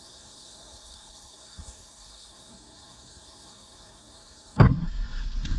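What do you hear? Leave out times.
Insects buzzing steadily at a high pitch over faint rustling.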